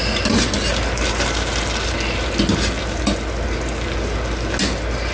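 Sausage, sofrito and potatoes frying in olive oil in a pan, a faint steady sizzle, with a utensil knocking against the pan about five times as the mix is stirred.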